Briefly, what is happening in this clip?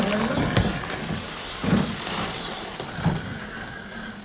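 Small RC crawler's electric motor and geared drivetrain whining, the pitch rising and falling with the throttle, over scraping and crunching as the truck crawls. Several sharp knocks come as it bumps over roots.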